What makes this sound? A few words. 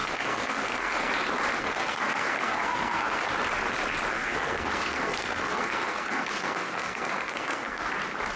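applause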